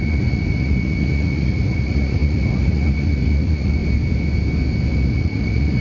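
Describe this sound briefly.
Cabin noise of a Tupolev Tu-154M climbing after takeoff: its three tail-mounted Soloviev D-30KU-154 turbofans running steadily at climb power, a deep rumble with a steady high whine over it.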